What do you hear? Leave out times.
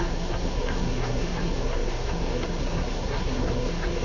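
Cabin of a vehicle rolling slowly: a steady low engine and road rumble, with a fast, even, light ticking running through it.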